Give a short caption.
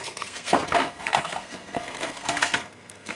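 Clear plastic packaging being handled on a table: bursts of crinkling and clattering plastic.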